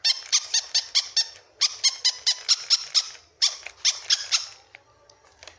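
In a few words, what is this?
toy dog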